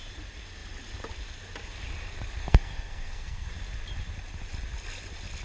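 Rushing whitewater around a raft, an even noise with a steady low rumble beneath it, and one sharp knock a little under three seconds in.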